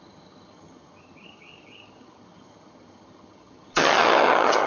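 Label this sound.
gunshot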